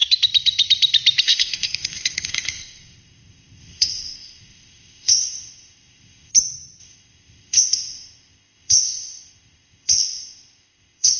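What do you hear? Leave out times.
Lovebird ngekek: a long, very fast chattering trill with a few brief dips.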